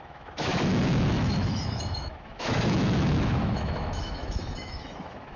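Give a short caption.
Twin-barrel 23 mm anti-aircraft autocannon, a ZU-23-2 mounted on a truck, firing long bursts.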